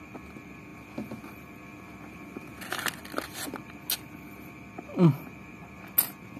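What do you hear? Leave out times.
Eating by hand from a brown-paper rice wrap: the paper rustles and crinkles as rice is picked up, with light clicks and mouth noises between.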